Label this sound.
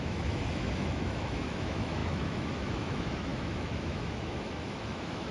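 ocean surf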